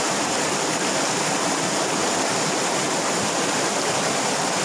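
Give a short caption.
Rocky river rushing over shallow rapids: a steady, unbroken roar of flowing water.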